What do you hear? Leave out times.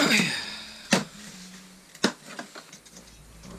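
A plastic carry case holding a small stick welder is pulled out and opened.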